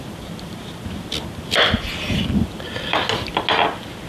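A chef's knife slicing through a zucchini and knocking on a wooden cutting board. There are a few separate sharp knocks: the loudest comes nearly two seconds in, and a quick run of them comes near the end.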